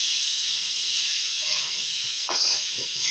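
Spatula stirring and scraping a crumbly flour mixture around a wok on a hot stove, over a steady sizzling hiss. A couple of louder scrapes come in the second half.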